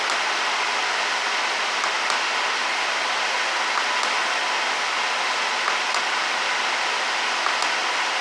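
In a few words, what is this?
clicks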